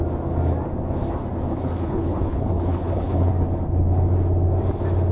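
Safari tour vehicle's engine running steadily as it drives along, a loud low hum that holds steady throughout.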